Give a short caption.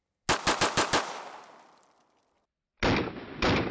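Sig Sauer P320 9mm pistol firing.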